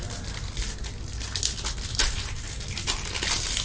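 A foil trading-card pack wrapper crinkling and tearing as it is pulled open by hand. The crackles are irregular and come thicker in the second half.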